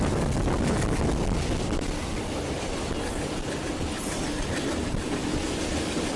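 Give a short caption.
Passenger train running along the track, heard from on board.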